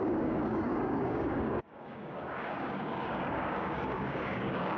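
Loud, steady jet engine noise from a fighter in flight. It cuts off abruptly about two seconds in, and the noise of a second jet, a MiG-35 with its afterburners lit, fades back in and runs on steadily.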